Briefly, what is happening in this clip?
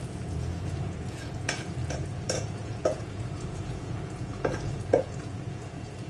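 A spatula stirring a thick, sizzling sticky-rice mixture in a metal pan on the stove.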